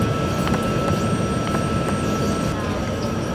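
Steady factory workshop machinery and ventilation rumble, with a faint steady high whine and a few light clicks.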